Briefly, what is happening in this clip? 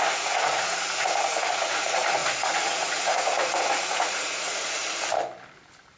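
Tap water running into a plastic tub in a sink, filling it with soapy water.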